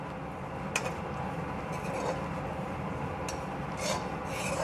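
Perforated steel spatula scraping and stirring raisins and dry shredded coconut around a steel kadhai on low heat. A rasping scrape with each stroke, about once a second.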